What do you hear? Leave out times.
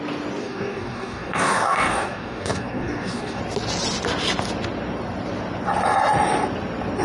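Kitchen dishes and utensils clinking and scraping in a few short bursts, with a few sharp clicks in between.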